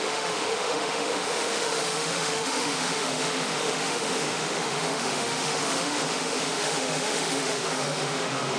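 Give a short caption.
A field of race cars' engines running together at racing speed: a loud, continuous drone of several engine notes that waver slightly. No single car stands out.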